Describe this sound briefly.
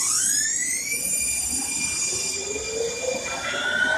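San Diego Trolley light-rail train pulling away, its electric traction drive whining in tones that climb in pitch as it accelerates.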